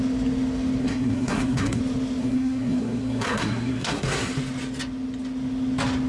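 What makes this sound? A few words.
cordless driver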